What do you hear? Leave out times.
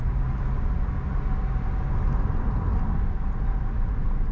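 Car interior road noise while driving on a concrete toll road: a steady rumble of engine and tyres, with a low drone that swells and fades now and then.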